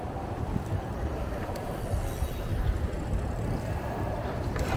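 City street traffic heard from a moving bicycle: a steady mix of passing vehicles, with a low rumble of wind on the microphone.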